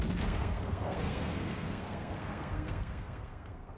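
Heavy naval gunfire and shell explosions in a continuous rumble, beginning with a sudden loud blast.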